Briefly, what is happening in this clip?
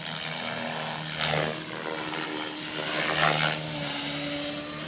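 Electric RC helicopter in flight.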